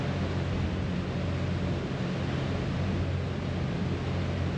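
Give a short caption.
A ferry's engines run steadily under way, making a constant low droning hum. Over it comes the rushing of the wake churning behind the stern.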